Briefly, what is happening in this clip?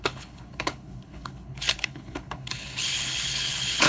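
Handheld power drill driving a screw into a hoverboard's plastic shell.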